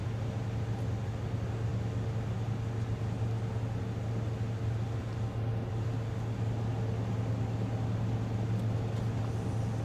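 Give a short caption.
Steady low drone of the car ferry Silver Queen's diesel engines as it approaches the berth, with a faint steady whine above the hum, growing slightly louder as the ship draws nearer.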